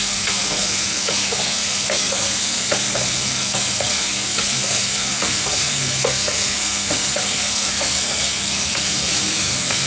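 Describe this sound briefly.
Stevens Model Dockyard brass model horizontal engine running steadily: a continuous hiss with regular quick clicks from the cylinder and valve gear as the flywheel turns.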